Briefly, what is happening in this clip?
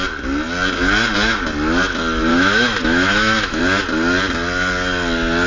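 Dirt bike engine revving up and down again and again as the throttle is worked on a steep, slippery hill climb.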